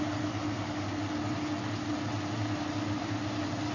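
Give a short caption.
Steady low machine hum.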